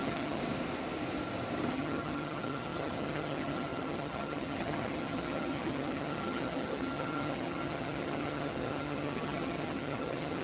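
Steady industrial rumble with a faint continuous hum, typical of factory hall machinery.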